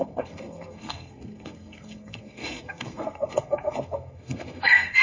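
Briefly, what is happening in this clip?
Red junglefowl clucking in short runs.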